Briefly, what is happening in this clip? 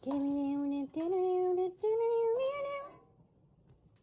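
A spoon scraping and clinking against a pan as toasted spices are spooned into a cloth spice bag, in short separate scrapes.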